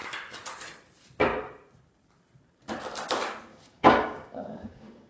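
A deck of tarot cards being riffle-shuffled twice, each riffle a quick rattling flutter of cards, and each followed by a sharp knock. The second knock, about three and a half seconds in, is the loudest.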